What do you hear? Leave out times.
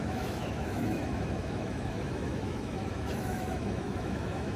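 KOM ASC1907A automatic sheet-fed decal cutting machine running steadily, with a few faint clicks, as it feeds, cuts and ejects printed sheets.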